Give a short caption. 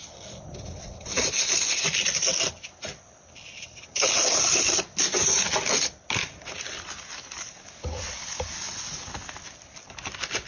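Fine coloured sand being spooned and sprinkled onto a sand-art card with a small plastic spoon: a dry hissing and scraping in irregular bursts, with a few sharp spoon taps. The bursts thin out later on as the card is handled.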